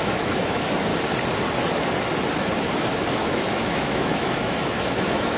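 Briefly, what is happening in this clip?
Fast, shallow river rapids rushing and churning over rocks: a steady, unbroken whitewater noise at an even level.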